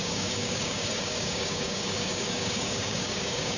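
High-speed hands-in blade hand dryer running, a loud steady rush of air with hands held in it and a faint steady hum underneath.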